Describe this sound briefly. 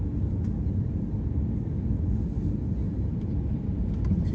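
Steady low cabin rumble of an Airbus A340-600 on approach, engine and airflow noise from its four Rolls-Royce Trent 500 engines heard from inside the cabin, with a faint steady hum within it.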